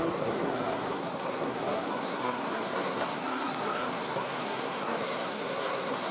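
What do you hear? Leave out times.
Ocean surf breaking and washing in, heard as a steady, even rush of water noise.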